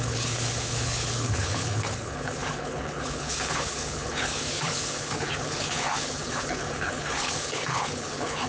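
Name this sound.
frying pan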